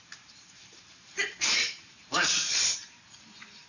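A person sneezing twice in quick succession: a sharp sneeze about a second in, then a second, longer one just after it.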